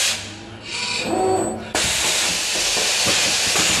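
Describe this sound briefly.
Pneumatic pick-and-place gripper on a parts-sorting machine.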